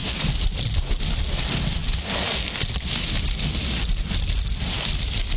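Skis sliding and carving over groomed, hard-packed snow: a continuous crackling scrape from the ski bases and edges. Wind rumbles on the camera microphone underneath.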